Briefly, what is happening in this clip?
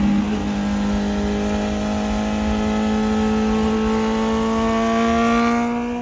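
BMW S1000RR inline-four engine running loud through an Arrow titanium full exhaust at highway speed.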